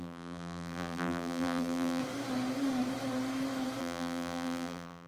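High-powered countertop blender switched on to blend cantaloupe with club soda. It starts abruptly, speeds up about a second in, runs at a steady pitch, then shuts off and winds down near the end.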